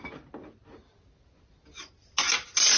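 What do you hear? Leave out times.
Metal handling on a table saw's steel top.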